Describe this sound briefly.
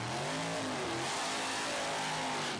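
A two-seat dragster's V8 engine idling.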